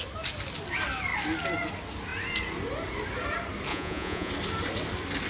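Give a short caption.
Indistinct voices of several people.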